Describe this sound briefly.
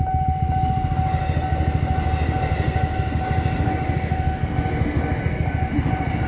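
Railway level-crossing alarm ringing as one steady tone while a train approaches. The low rumble of the train builds.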